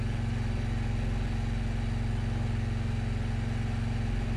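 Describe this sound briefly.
A fishing boat's engine running steadily at an unchanging speed, loud and close.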